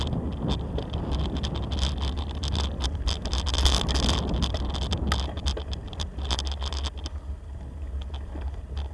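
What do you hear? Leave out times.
Bicycle rolling along a rough sandy dirt track: steady tyre and rolling rumble with frequent sharp rattles and knocks as the bike jolts over bumps, heard through a bike-mounted camera.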